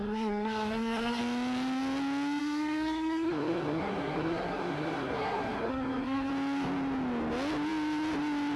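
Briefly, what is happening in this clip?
2012 Audi TT RS's turbocharged five-cylinder engine working hard at racing speed.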